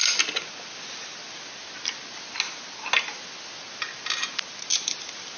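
Small metal clicks and light clatter of a hex driver, tool collar and milling tools being handled. A short burst of rapid clicking comes near the start as the driver with its 0.3 Nm torque adapter turns a grub screw, followed by scattered single clicks and another cluster of clicks about four and a half seconds in.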